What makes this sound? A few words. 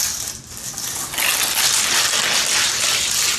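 water bottle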